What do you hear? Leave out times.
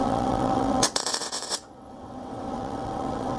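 MIG welder tack-welding thin 20-gauge sheet steel.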